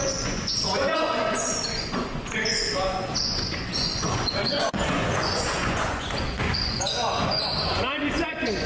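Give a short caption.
Basketball game in a gym: a basketball bouncing on the hardwood court again and again, mixed with the players' voices.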